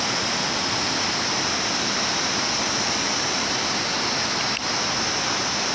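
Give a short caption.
Steady rushing outdoor noise with a continuous high-pitched hiss on top.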